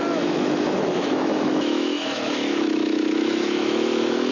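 Dirt bike engine running steadily under the rider, heard from the handlebars. Its note breaks off briefly about two seconds in, then picks up again.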